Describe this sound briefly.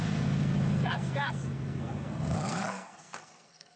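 Gumpert Apollo Sport's twin-turbo V8 running at low revs as it creeps past in slow traffic.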